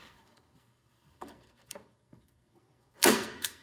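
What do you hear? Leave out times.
Manual Arrow staple gun firing staples through cedar strips into the canoe forms.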